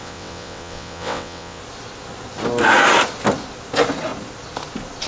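A CRT television's cabinet scraping across the table top as it is turned around, one scrape about three seconds in, followed by a few light knocks.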